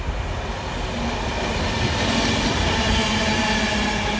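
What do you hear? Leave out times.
InterCity 225 express, led by its Mark 4 driving van trailer, passing through the platform at speed.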